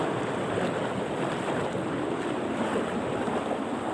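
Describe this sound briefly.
Rushing, splashing water of a wild-river water slide, heard from a camera riding down the flume in the current: a loud, steady rush of water.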